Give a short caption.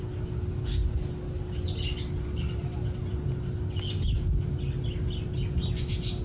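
Small birds chirping in short, scattered calls over a low rumble.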